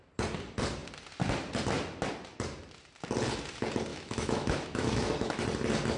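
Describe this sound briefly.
Vadivel 100-shot aerial firework cake firing.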